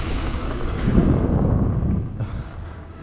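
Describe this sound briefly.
BMX bike rolling over paving stones with wind on the microphone.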